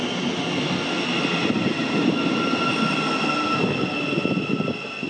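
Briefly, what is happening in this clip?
Thameslink Class 700 electric multiple unit running close past the platform: wheel-on-rail rumble with a steady high electric whine from its traction equipment.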